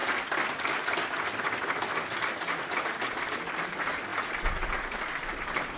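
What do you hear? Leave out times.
Audience applauding.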